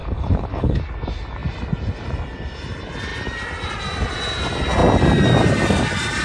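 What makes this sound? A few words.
model jet turbine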